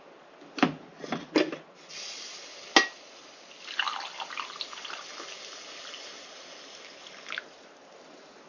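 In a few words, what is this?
coffee maker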